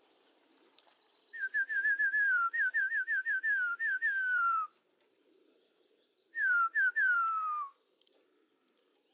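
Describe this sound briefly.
A person whistling to call homing pigeons down to the loft.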